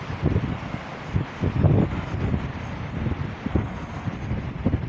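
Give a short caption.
Rough rumbling wind and handling noise on a phone's microphone while walking.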